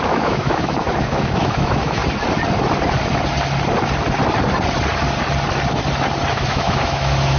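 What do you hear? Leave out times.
Engine of a motorised outrigger boat running steadily as a low hum, under wind on the microphone and water rushing past the hull.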